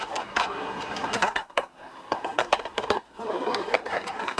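Skateboard on asphalt: wheels rolling and several sharp clacks of the board hitting the pavement, with the sound dropping almost away twice for a moment near the middle.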